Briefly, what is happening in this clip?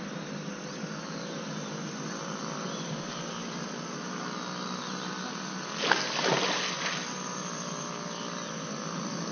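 Insects buzzing steadily in a high, even drone.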